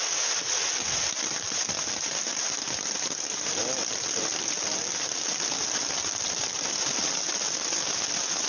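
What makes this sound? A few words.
rain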